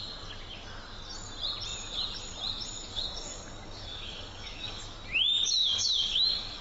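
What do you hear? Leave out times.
Male grey bunting singing.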